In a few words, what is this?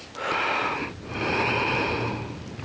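breathing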